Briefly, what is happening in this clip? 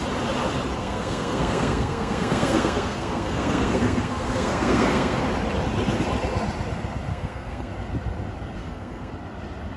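Long Island Rail Road M7 electric train passing close at speed.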